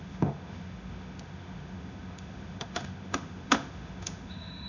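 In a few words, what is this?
pressure cooker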